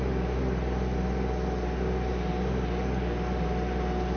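Kymron ZX22D mini excavator's diesel engine running steadily while it digs, with a thin steady whine joining about a second in.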